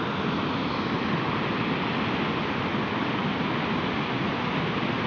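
Water rushing steadily over a dam's concrete spillway, cutting off abruptly near the end.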